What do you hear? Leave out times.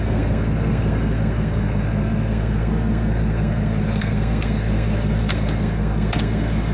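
Vehicle engine running steadily, an even low hum that does not change.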